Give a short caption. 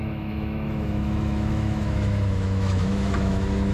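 Off-road vehicle engine running under changing throttle.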